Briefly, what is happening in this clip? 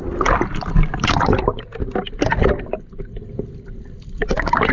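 Water sloshing, gurgling and splashing from a snorkeler swimming at the surface, heard through a waterproof action-camera housing that dips in and out of the water.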